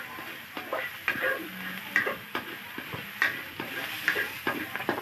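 Spatula scraping and stirring chopped garlic, ginger, onions and green chilies as they sauté in a metal wok, in uneven strokes about two or three a second over a steady sizzle.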